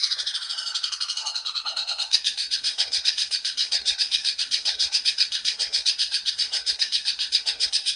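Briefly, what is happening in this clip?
Oriental dollarbird calls.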